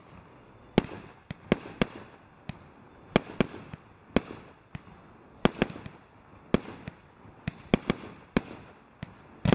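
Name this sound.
fireworks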